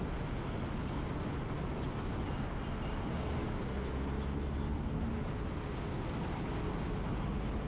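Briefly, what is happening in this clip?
Motorcycle riding through city traffic, heard from the rider's camera: steady engine and road noise with wind rushing over the microphone.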